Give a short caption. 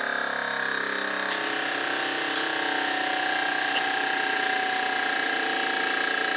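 Hydraulic press pump running steadily as the ram's narrow nozzle crushes a motorcycle helmet.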